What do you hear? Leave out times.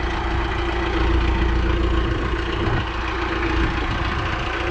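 Tractor engine idling steadily with a low, even rumble and a constant hum.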